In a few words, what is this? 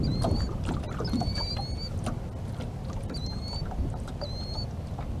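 wind and water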